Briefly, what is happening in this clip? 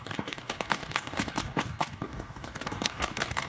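Many paintball markers firing at once, a rapid, irregular crackle of pops from several players shooting across the field.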